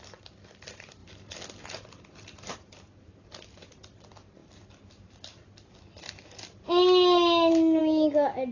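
Foil trading-card pack wrapper crinkling in a steady run of small crackles as it is torn open by hand. Near the end a child's voice gives one long drawn-out sound.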